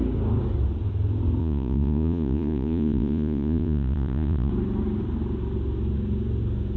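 A steady low rumble of outdoor background noise, fluctuating slightly, with no distinct calls standing out.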